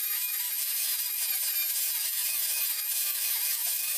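Hand-held electric belt sander running steadily, sanding down the protruding edges of a wood strip glued onto MDF. A steady whir with a high hiss.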